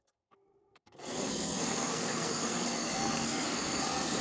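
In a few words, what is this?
band sawmill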